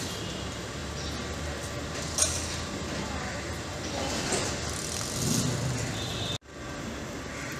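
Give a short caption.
Street ambience outdoors: a steady hum of road traffic.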